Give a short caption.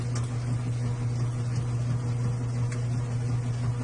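Washing machine running with a steady low hum.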